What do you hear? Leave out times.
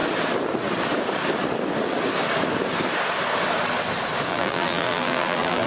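Water truck's rear spray bar spraying water onto the gravel while the truck drives slowly away: a steady rushing hiss, with the Cummins ISC diesel engine running underneath.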